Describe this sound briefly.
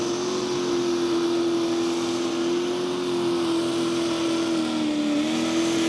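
Mini modified pulling tractor's engine held at full throttle under load as it drags the sled. Its steady high pitch sags slowly over the run.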